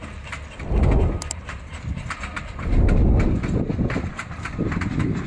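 Wind buffeting the microphone in four gusty low rumbles, with small crackles in between.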